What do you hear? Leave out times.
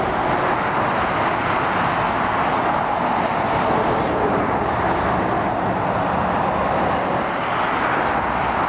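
Steady road-traffic noise from lorries and cars passing on a dual carriageway: tyre noise and engines blending into one continuous hiss.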